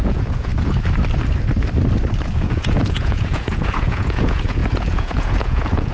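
Several people running in boots on dry dirt, footfalls and rattling gear in a quick uneven patter, with heavy wind buffeting the microphone.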